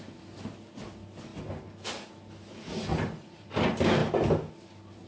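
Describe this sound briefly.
Scattered knocks and clatter of kitchen things being put away off to one side, with a cupboard door or drawer shutting.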